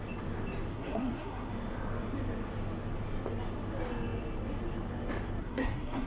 Court-St.-Étienne, Belgique - At the supermarket
At the local supermarket, called intermarché. Entering the supermarket, cutting a huge bread and three persons paying at the cashier.